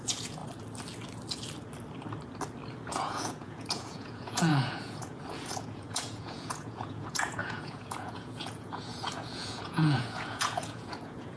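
Close-miked biting and chewing of a seasoned ribeye steak, with wet mouth clicks and smacks throughout. About four and a half and nine and a half seconds in come two brief 'mm' hums of enjoyment that fall in pitch.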